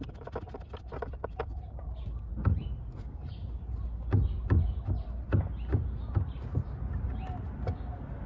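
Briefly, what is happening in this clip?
Small metallic clicks and clinks of hand-tightening work: the fork triple-clamp pinch bolts on a Honda PCX being threaded in and tightened with a 3/8-drive ratchet and 14mm socket.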